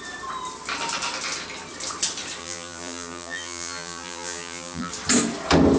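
Shower water running and splashing, with a louder burst of sound about five seconds in.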